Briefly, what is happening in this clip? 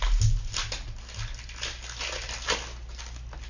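Trading card pack wrappers rustling and being torn open, with cards being handled and stacked, in an irregular scatter of short crackles.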